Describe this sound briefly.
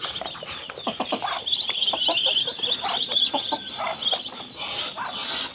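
A brood of Muscovy ducklings peeping continually, many high, short calls overlapping, with a few lower, shorter calls among them.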